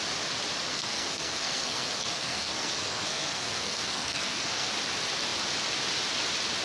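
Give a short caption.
Waterfall and shallow river rushing over rocks: a steady, even hiss of falling and splashing water.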